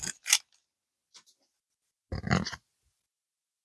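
Foil booster-pack wrapper crinkling briefly as the cards are slid out, then silence, broken about two and a half seconds in by one short, soft rustle or grunt.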